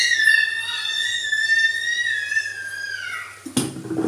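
A high whistle rising in pitch as it starts, held steady for about three seconds, then falling away. A short knock sounds near the end.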